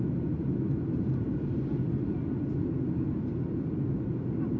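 Steady low roar inside the cabin of a Boeing 737-800 during descent: airflow and CFM56 engine noise.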